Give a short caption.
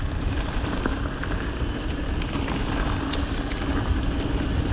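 Mountain bike riding along a dirt trail: tyres rolling on dirt and the bike rattling over small bumps, with wind rushing on the microphone and a steady hum underneath.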